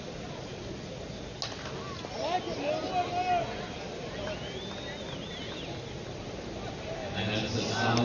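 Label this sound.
softball bat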